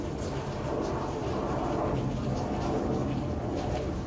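Steady rain and wind: a low rumble under an even hiss.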